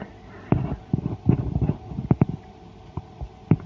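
Handling noise from a small bare circuit board being turned over by hand: light rustle with a few sharp clicks and taps. One tap comes under a second in, two come in quick succession mid-way, and one comes near the end.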